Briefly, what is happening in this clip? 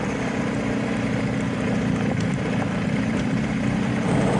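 BMW R1250GS boxer-twin engine running steadily while riding, heard from a camera mounted on the bike.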